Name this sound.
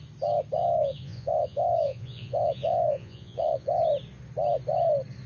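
dove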